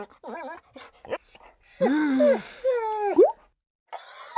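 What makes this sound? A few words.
dog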